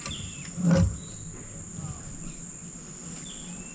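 Steady high-pitched insect drone with a few short bird whistles, and one sharp, loud thump about a second in.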